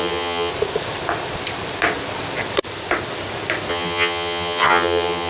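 Light, scattered clicks and taps of a knife scoring shortbread dough in a metal baking tin, with one louder tap about four and a half seconds in.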